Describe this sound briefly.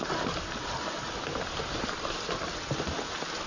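A fat-tire electric mountain bike rolls over a bumpy dirt trail, with tyre and brush noise and scattered knocks and rattles from the bike.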